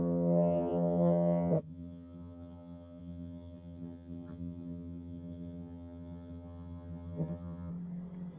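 Proton Satria Neo's Campro CPS four-cylinder engine through a custom exhaust. A loud engine note drops in pitch about half a second in and cuts off abruptly about one and a half seconds in; then a quieter engine note climbs slowly in pitch as the car accelerates toward the listener, easing off near the end.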